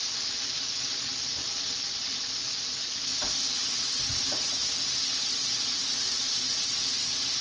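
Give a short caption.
Flour-coated dory fish pieces frying in hot sunflower oil in a wok: a steady, even sizzle.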